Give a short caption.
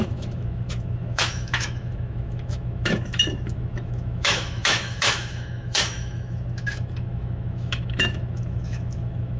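Irregular metal clinks and sharp knocks from shopping carts being worked on.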